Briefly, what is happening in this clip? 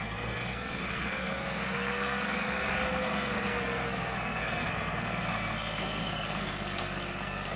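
Massey Ferguson 260 tractor's turbocharged three-cylinder diesel engine working under a heavy load, its pitch rising and falling as it revs up and eases off.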